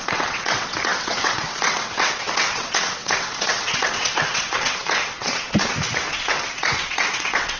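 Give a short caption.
A congregation applauding: many hands clapping, faint and even.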